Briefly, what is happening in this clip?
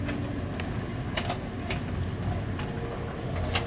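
Interior rumble of an Amtrak Amfleet I passenger coach rolling into a station, with scattered sharp clicks and knocks from the running gear over the track.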